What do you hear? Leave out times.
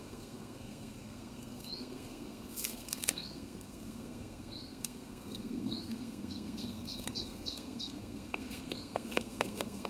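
Knife carving a small wooden cord spindle against a log.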